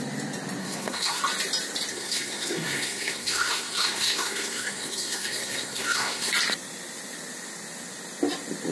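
Jaggery syrup boiling hard in an aluminium kadai, frothing up: a steady bubbling hiss with many small crackles.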